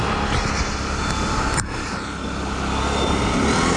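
Arctic Cat MudPro ATV engine running under way on a dirt trail, easing off about two seconds in and then building again, with one sharp click just before the dip. The engine is freshly swapped in and being broken in.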